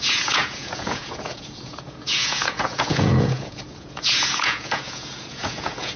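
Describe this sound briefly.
Paper pages of a comic book being turned by hand.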